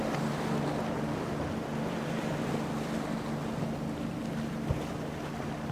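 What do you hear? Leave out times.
Cigarette Racing center-console powerboat's quad outboard engines running at speed, a steady low drone over rushing water, with wind on the microphone and a few short knocks.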